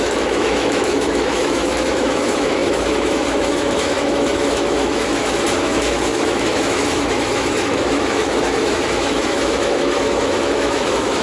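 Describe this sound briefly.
Several Lionel O-gauge model trains running at once on the metal track: a steady, even rumble and whirr of wheels and motors, with a faint steady hum.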